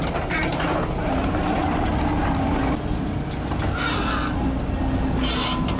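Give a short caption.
Case TV450 skid steer's diesel engine running under load.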